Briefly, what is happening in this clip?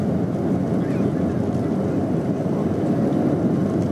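Steady engine and airflow noise heard inside an airliner cabin as the plane taxis, an even low drone that does not change.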